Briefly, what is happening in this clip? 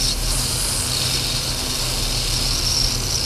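Hot-air plastic welder hissing steadily as black polypropylene welding rod is fed through its tip and melted into a headlight mounting tab, with a low hum underneath.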